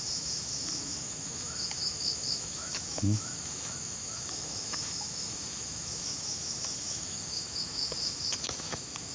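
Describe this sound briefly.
Insects chirring steadily in a high, pulsing chorus.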